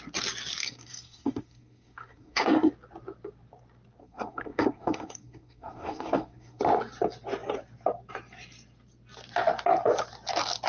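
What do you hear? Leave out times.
Cardboard trading-card box and its plastic wrap being handled and opened by hand: irregular rustles, scrapes and light knocks in scattered bursts with short gaps.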